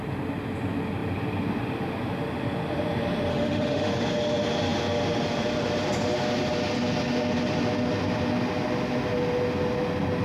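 InterCity passenger train of coaches running past along the platform road: a steady rumble of wheels on rail with a steady hum over it, swelling a little about three and a half seconds in.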